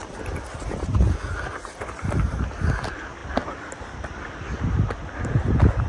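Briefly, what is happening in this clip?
Uneven footsteps on a dry dirt-and-stone hillside path, scuffing along at a climbing pace.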